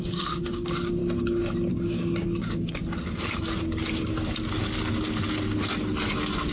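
People chewing bites of fried catfish sliders: soft wet chewing with crunches and small mouth clicks. A steady low hum runs underneath inside the car.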